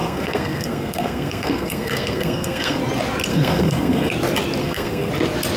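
A person eating chips with his fingers and chewing: faint, scattered crunches and mouth clicks.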